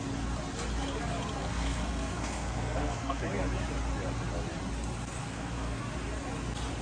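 Steady low hum of a large store interior with faint, indistinct voices in the background.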